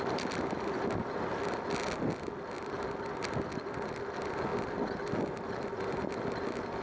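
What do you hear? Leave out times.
Wind and road noise from a camera mounted on a moving bicycle. A steady hum runs under frequent small clicks and rattles as it rolls over the pavement.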